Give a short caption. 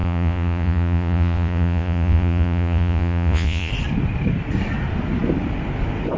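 City street ambience: road traffic of cars and trucks going past, with passers-by talking.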